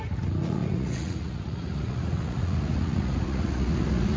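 Road traffic close by at a level crossing: a steady rumble of engines and tyres, with a large vehicle passing right alongside.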